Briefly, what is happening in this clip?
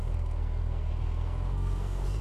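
Suzuki Hayabusa's inline-four engine running steadily at low revs, with the bike creeping along in slow traffic on a feathered clutch.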